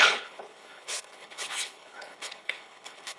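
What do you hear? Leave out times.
Handling sounds of a closed MacBook Pro laptop being set down and slid into place on a desk: a handful of sharp knocks and short scrapes.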